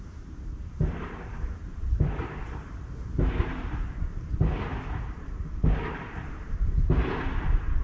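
Water slapping against the hull of a bass boat, six times at an even spacing of a little over a second: each is a low thump with a short splashy wash that fades.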